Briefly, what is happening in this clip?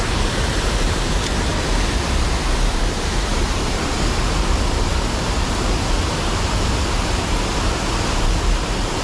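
A small waterfall pouring over rock ledges: a steady, unbroken rush of falling water.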